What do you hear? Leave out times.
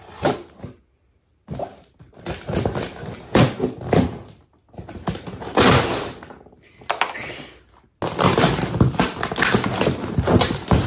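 A cardboard box being unpacked: a utility knife cuts along the box and its tape, cardboard flaps scrape and rustle, and pieces thunk as they are pulled out and set down. The sounds come in irregular bursts with short silent breaks.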